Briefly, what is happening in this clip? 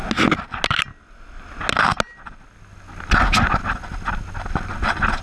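A dog barking and whining at intervals.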